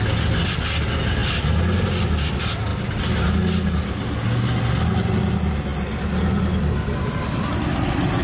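Engines of lowered cars and trucks rumbling as they cruise slowly past, with a few brief sharp noises in the first few seconds.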